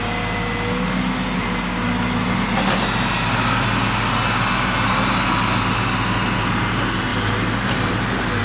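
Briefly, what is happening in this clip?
Diesel engines of hydraulic demolition excavators running steadily.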